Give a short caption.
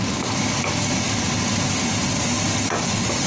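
Diced onion sizzling in melted butter in a frying pan, stirred with a wooden spatula that clicks and taps against the pan.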